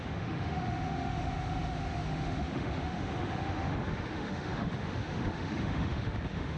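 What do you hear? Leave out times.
Go-kart engine running hard, its pitch rising and falling again and again with the throttle through the corners, over a constant rushing noise.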